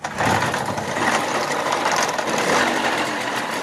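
1997 Kinetic moped's two-stroke engine kick-started, catching within half a second and then running steadily.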